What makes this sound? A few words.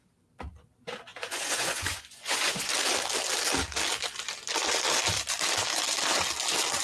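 plastic bag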